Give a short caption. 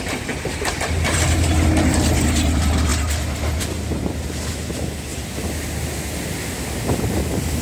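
Sri Lanka Railways Class S13 diesel multiple unit running past close by: a steady diesel engine drone and wheels clattering over the rail joints.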